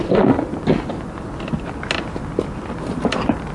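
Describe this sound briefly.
Rustling and a few knocks and clicks as fishing gear is moved about inside a bivvy tent to make room.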